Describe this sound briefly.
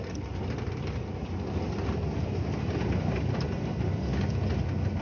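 Pickup truck driving on a rough dirt road, heard from its open bed.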